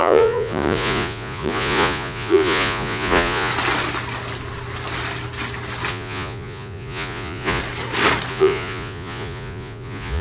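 Crumpled brown packing paper crinkling and rustling as it is dangled and shaken and a kitten bats at it, in many short crackles that are loudest in the first few seconds.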